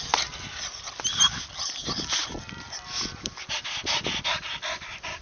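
A dog panting and snuffling up close while being greeted and petted, with scattered short clicks and rustling throughout.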